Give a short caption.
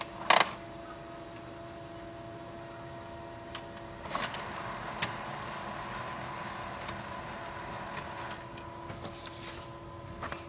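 HP Color LaserJet M277n colour laser printer running a print job: a steady motor hum made of several tones.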